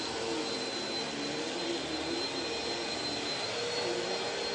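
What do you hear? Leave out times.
Stick vacuum cleaner running over a thick shag rug, its motor holding a steady high whine while a lower tone wavers up and down.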